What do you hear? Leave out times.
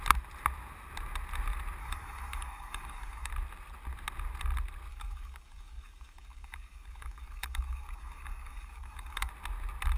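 Mountain bike riding downhill: wind buffets the microphone in a steady low rumble while the tyres hiss and crunch over dirt and gravel.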